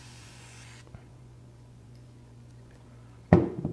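Aerosol lubricant can hissing for about a second as a light spray is put on an SU carburetor's dashpot piston. Near the end comes a single sharp knock with a short ring.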